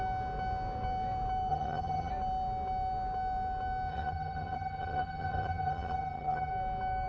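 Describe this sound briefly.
Railway level-crossing warning alarm sounding one steady, unchanging tone, signalling that a train is approaching and the gates are closed.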